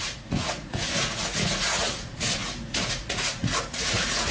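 A hand mixing caster sugar, cinnamon and flour around a plastic bowl: a quick, repeated gritty rubbing, about three strokes a second.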